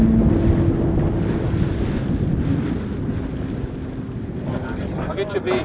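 Wind buffeting the microphone over water rushing along the hull of a gaff-rigged wooden sailing boat in choppy water, slowly fading, with brief voices near the end.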